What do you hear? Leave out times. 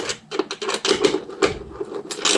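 Ratchet wrench clicking back and forth in short strokes as a bolt holding a bracket is tightened down. The strokes come in groups.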